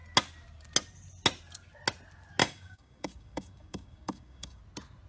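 Repeated sharp chopping strikes, just under two a second at first, then quicker and lighter at about three a second from about three seconds in.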